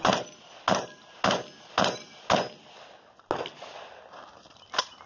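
Seven gunshots from a shoulder-fired long gun during a timed course of fire: five in quick succession about half a second apart, then two slower shots about a second and a half apart.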